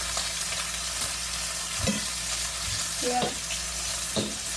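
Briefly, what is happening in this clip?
Cheeseburgers and a pork chop sizzling steadily in a hot skillet.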